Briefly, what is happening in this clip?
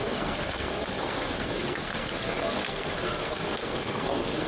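Continuous rattling clatter of many small plastic balls running through LEGO Great Ball Contraption modules, with small clicks from their geared mechanisms. Voices of a crowd chatter underneath.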